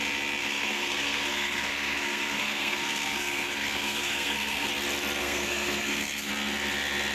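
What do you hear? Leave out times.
Woodmaster planer/moulder running steadily as a board feeds through it and is cut to a crown moulding profile: a continuous motor hum with a strong cutting hiss.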